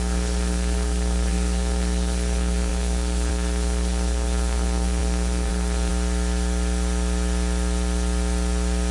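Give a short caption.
Steady electrical mains hum with a buzz of many even overtones, otherwise near silence.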